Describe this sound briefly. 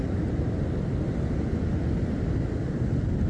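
Steady rush of fast, foamy river current, mixed with wind buffeting the phone's microphone.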